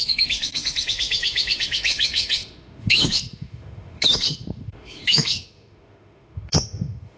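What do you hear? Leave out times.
Lovebird calling.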